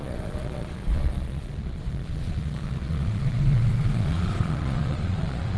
Houli Station, Taichung City - In the station hall
In the station hall
Taichung City, Taiwan